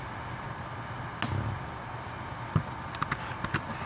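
Computer mouse clicks while renaming a file on screen: two sharp clicks about 1.4 s and 2.6 s in, then a few faint quick ticks, over a low steady hum.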